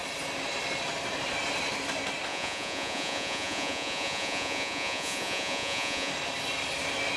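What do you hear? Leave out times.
A freight train of steel open-top aggregate hopper cars rolling past close by: a steady wheel-on-rail rumble and clickety-clack, with high steady wheel squeal tones.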